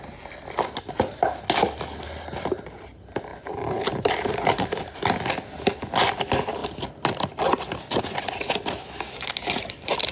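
Cardboard hanger box of trading cards being torn open by hand along its end flap, a run of ripping and crackling that grows denser and louder about halfway through, with the crinkle of the foil card packs as they are pulled out.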